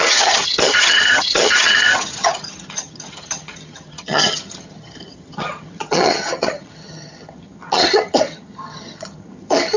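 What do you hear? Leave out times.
An earthenware piggy bank is smashed on a concrete floor: a knock.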